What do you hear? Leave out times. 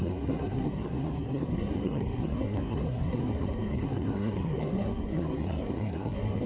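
Honda CB1300 Super Bol d'Or's inline-four engine running at a steady expressway cruise, heard from a camera mounted on the motorcycle. The engine note holds steady, with no gear changes or throttle swells.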